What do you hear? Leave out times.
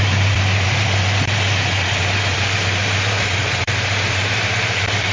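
Plymouth 318 polyspherical ("Poly") V8 idling steadily, freshly rebuilt with pistons .060 oversize and running after the build.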